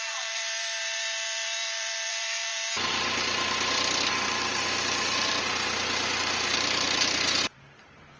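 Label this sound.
power tool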